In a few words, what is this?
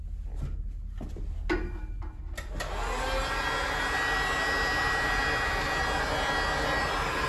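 heat gun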